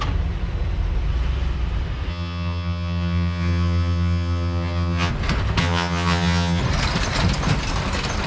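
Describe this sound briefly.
The tail of a freight train rolling away over the rails, a steady low rumble.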